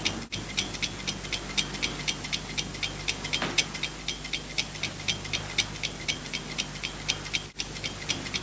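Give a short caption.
Alarm clock ticking with quick, even ticks over a low steady hum.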